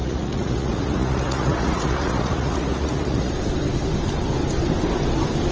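Steady low rumble of storm wind, with a few faint crackles from the wood fire in the stove.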